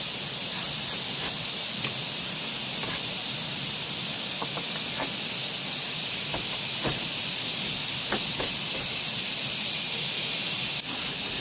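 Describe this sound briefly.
Steady high-pitched drone of forest insects, with scattered light clicks and taps of thin bamboo strips being woven into a hut wall.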